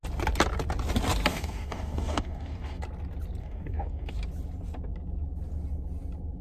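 A paper fast-food bag rustles and crackles for the first couple of seconds over the steady low hum of a car cabin. A soda is then sipped through a straw, with a short slurp near the end.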